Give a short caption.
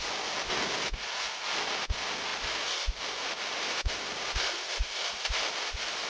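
Rubbing and wind noise on a handheld camera's microphone.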